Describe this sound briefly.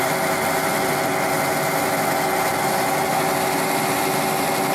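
Recycling plant machinery running steadily, a continuous mechanical drone with several constant hum tones.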